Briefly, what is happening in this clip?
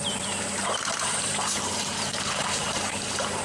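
African elephants wading in shallow water, their legs stirring up irregular splashes and sloshes.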